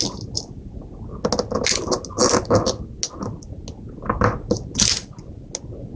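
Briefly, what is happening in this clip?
Origami paper crinkling and rustling as it is folded and creased by hand: scattered short, irregular crackles.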